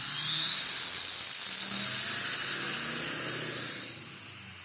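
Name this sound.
diesel turbo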